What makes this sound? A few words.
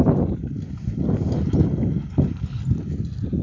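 bullocks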